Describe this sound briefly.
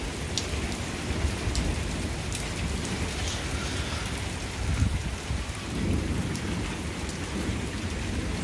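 Steady rain falling in a thunderstorm.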